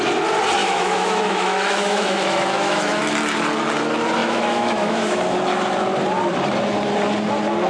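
Several World Rallycross Supercars racing through a corner, their turbocharged four-cylinder engines at high revs. Their overlapping engine notes rise and fall in pitch as they brake and accelerate.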